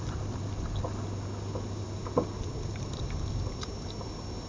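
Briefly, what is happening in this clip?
A red fox eating from plates of food, heard as scattered faint clicks and crunches over a steady low hum.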